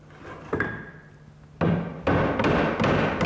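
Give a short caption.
Wooden mallet striking the frame of an old maple dining chair to knock its glued joints apart.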